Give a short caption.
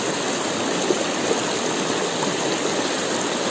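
Shallow rocky stream rushing steadily over stones and through small white-water runs.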